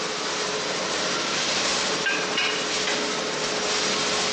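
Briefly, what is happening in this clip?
Coffee-roasting plant machinery running with a steady hum and an even rushing noise.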